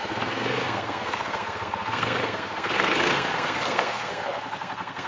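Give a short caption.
Quad bike (ATV) engine working under load as it drives through a shallow creek, the revs rising and falling with several louder surges, over the noise of churned water.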